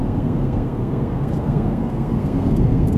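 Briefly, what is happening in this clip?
A car driving along a paved road, heard from inside the cabin: a steady low rumble of engine and tyres at cruising speed.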